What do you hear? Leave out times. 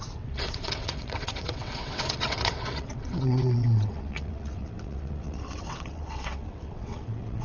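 Close-up chewing of McDonald's french fries: many small wet mouth clicks and soft crunches.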